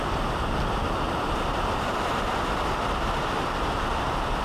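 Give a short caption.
Steady wind rumble on the microphone over the wash of breaking surf.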